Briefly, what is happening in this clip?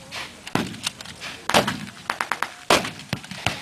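Scattered blank rifle fire, a dozen or so sharp shots with short echoing tails.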